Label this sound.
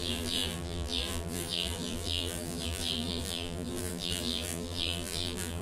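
bird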